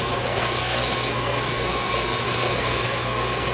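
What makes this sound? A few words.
hum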